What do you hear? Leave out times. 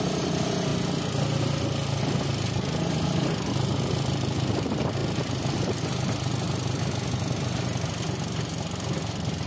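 Small motorcycle engine running under way, its note rising and falling with the throttle.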